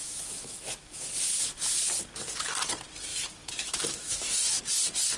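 Hands rubbing and pressing a cardstock greeting card flat, pressing a freshly glued layer down: a series of short, dry swishes of skin and paper sliding over a craft mat.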